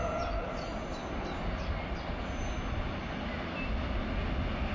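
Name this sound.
train horn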